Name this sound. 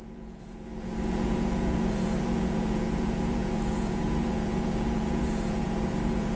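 rally car engine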